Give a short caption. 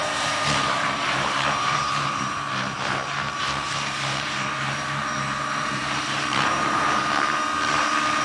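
Large scale model Agusta-Westland EH101 radio-controlled helicopter in flight, its electric drive and rotors giving a steady whine over a low rotor hum. The whine rises and falls slightly in pitch as the helicopter manoeuvres and comes in low.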